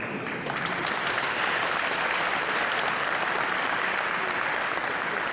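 Congregation applauding, the clapping swelling about half a second in and then holding steady.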